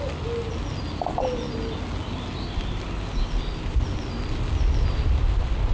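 Garden birds calling and chirping faintly, with a few short calls near the start. A low rumble builds over the last couple of seconds.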